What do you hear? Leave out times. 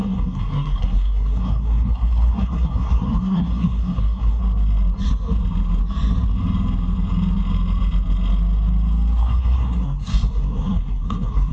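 Go-kart engines running at speed close up, with a heavy low rumble and engine pitch rising and falling, plus a few brief knocks.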